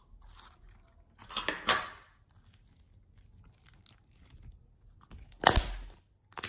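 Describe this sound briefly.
Slime being squeezed, poked and pressed by hand, with plastic containers handled: scattered wet clicks, crackles and squelches.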